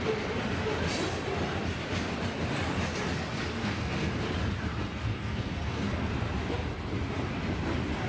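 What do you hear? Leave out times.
Covered grain hopper cars of a long freight train rolling past at close range: steady wheel-on-rail noise.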